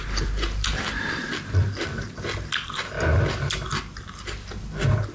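Someone chewing a mouthful of raw red bell pepper, with irregular crunches and clicks.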